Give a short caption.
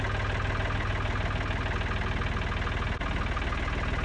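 Old farm tractor engine running steadily and loudly.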